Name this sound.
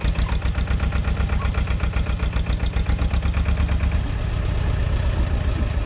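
tractor engine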